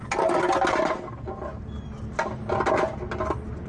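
Loose metal objects clinking and rattling in irregular bursts: a longer clatter about a second long near the start, then shorter ones around two and a half to three and a half seconds in.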